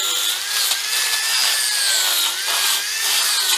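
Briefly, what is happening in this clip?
High-speed power carving tool whining as it cuts into a block of tamarind wood.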